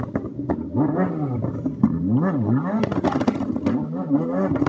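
Rally car engine revving up and down again and again as the car is reversed off the verge after running wide at a hairpin, with several sharp cracks around the middle.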